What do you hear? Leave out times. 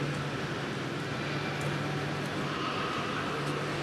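Large railway turntable turning: a steady mechanical hum over a constant rumbling noise.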